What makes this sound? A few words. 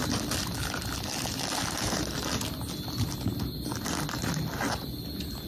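plastic bag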